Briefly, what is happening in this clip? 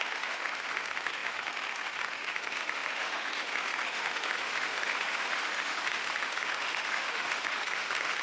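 A studio audience applauding, a steady, dense clapping that holds at the same level throughout.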